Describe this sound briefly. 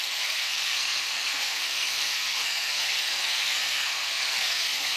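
Freshly added sliced onions and green chillies sizzling steadily in hot oil in a large aluminium pot as they are stirred with a wooden spatula.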